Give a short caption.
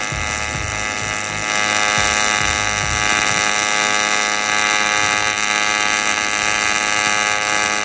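AC TIG welding arc from a Taiwan Power TIG-200ADP inverter welder, set to 4T, non-pulsed, rounded-wave AC.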